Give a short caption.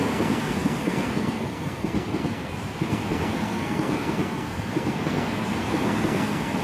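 Electric commuter train passing through a station at speed without stopping.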